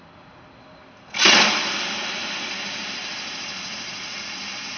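Pressurised A/C flush can discharging through a hose into an air-conditioning line: a sudden loud hiss about one and a half seconds in, easing to a steady hiss.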